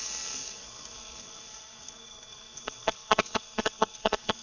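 Steady hiss of a dashcam's in-car microphone with a thin high whine. From about three seconds in comes an irregular run of sharp clicks.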